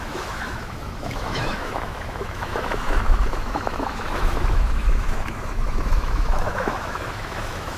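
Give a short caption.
Small waves lapping and washing on a shell-and-sand shoreline.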